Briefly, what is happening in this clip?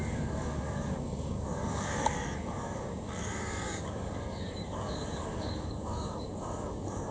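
Crows cawing now and then over a steady low background rumble.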